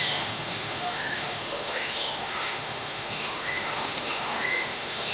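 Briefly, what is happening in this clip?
Tropical forest ambience fading in: a steady, high-pitched insect drone, with scattered short bird chirps and whistles.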